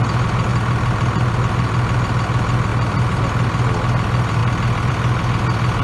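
An engine idling steadily, a constant low drone with no change in speed.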